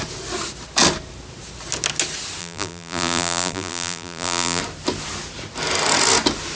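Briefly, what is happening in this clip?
Bead chain of a dual-layer zebra roller shade pulled hand over hand through the shade's clutch.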